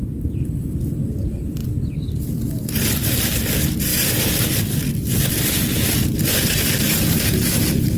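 Rustling, crinkling handling noise of something being worked by hand, starting about three seconds in and going on in small crackles, over a low steady rumble.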